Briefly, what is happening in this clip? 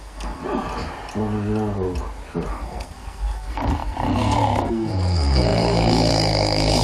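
Men snoring in deep sleep.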